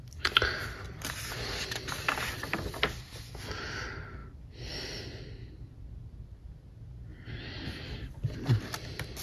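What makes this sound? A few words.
page turning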